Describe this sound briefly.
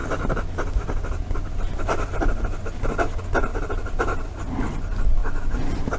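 Quick cursive writing with a Narwhal Nautilus fountain pen: the stiff nib scratches across notebook paper in many short, uneven strokes. The nib has a lot of drag on the paper.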